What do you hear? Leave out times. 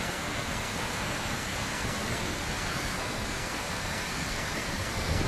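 Steady rush of the Ouzoud waterfalls: water plunging into the gorge, a constant hiss-like roar with no breaks.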